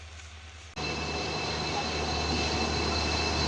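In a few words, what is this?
diesel locomotive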